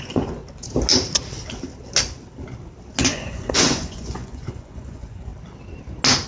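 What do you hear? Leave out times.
A sheet of paper being folded and creased by hand on a hard tabletop.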